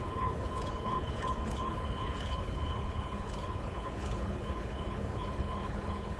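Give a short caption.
Distant rumble of the Union Pacific work train's five diesel locomotives working to hold a heavy train on the steep grade.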